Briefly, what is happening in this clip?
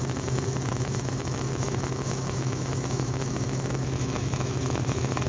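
Stick (shielded metal arc) welding with a 7018 electrode.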